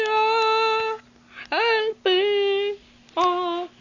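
A young voice singing four long held notes with short breaks between them, the second sliding up into its note.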